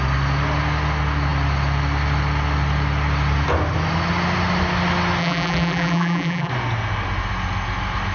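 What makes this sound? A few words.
engine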